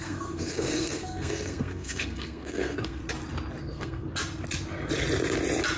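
Close-miked eating of noodle soup: chewing and mouth noises come in irregular bursts. Sharp clicks of utensils against the bowl are heard, the loudest just before the end.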